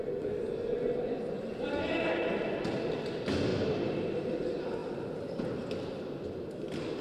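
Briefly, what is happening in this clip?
Basketball bouncing on a hardwood court during a wheelchair basketball game, with a few sharp knocks and players' voices calling out.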